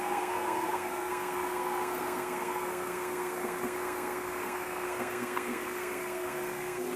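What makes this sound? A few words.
hum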